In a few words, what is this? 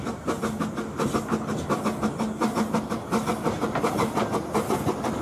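steam train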